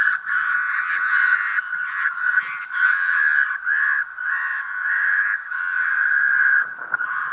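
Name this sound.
animal calls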